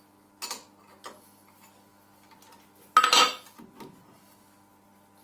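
Metal clinks of a spanner on steel clamp nuts and a part being shifted on a steel fixture plate: a few light clicks, then one loud metallic clank with a short ring a little over two and a half seconds in.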